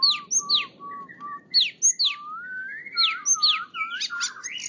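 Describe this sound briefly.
Caged songbirds singing: quick runs of sharp, high chips mixed with short warbling whistles, kept up throughout.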